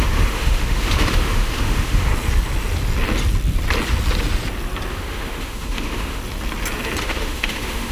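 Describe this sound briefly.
A mountain bike ridden fast down a dirt jump trail, heard through a GoPro action camera's microphone: a steady heavy rumble of wind buffeting and tyre noise, with rattles and knocks from the bike over the bumps. There is a brief lull.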